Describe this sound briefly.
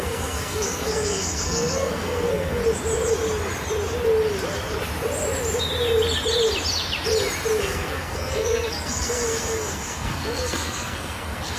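A pigeon cooing over and over in a long run of soft, low notes, with high bird chirps and peeps scattered over it and a steady low hum beneath.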